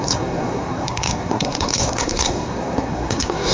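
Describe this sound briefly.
A person chewing and crunching on shellfish, with scattered sharp crunches and clicks of shell between quieter chewing.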